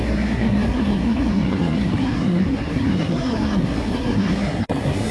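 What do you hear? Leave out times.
Gautrain electric commuter train running at speed, heard from inside the carriage as a steady, loud, low running noise.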